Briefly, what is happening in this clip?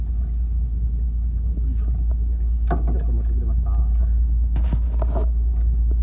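Steady low rumble of a fishing boat's engine running at idle.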